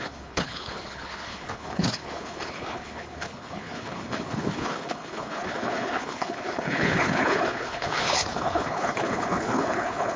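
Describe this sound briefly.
Edges scraping and sliding over packed snow while riding down a piste, with wind buffeting the microphone.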